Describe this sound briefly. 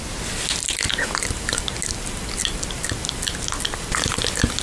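Wig hair being combed and handled close to the microphone, giving dense crackling and scratching in irregular bursts.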